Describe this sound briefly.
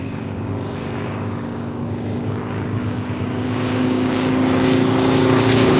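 Yak-52's nine-cylinder M-14P radial engine and propeller in an aerobatic display.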